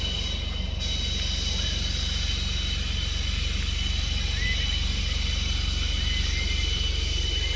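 Tropical forest insects keep up a steady high-pitched drone and hiss, with a low steady hum beneath. Short bird chirps come a couple of times in the second half.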